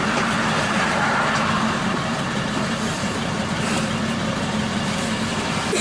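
School bus engine idling, a steady low hum heard from inside the passenger cabin. A sharp knock, with a second right after it, near the end.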